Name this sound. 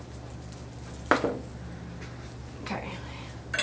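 grooming tools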